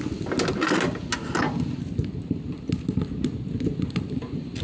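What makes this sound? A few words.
kindling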